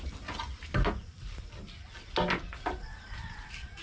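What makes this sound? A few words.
wooden boards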